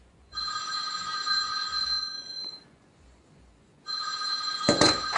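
Desk telephone ringing twice, each ring about two seconds long with a short silence between. Near the end the handset is lifted with a clatter while the second ring is still sounding.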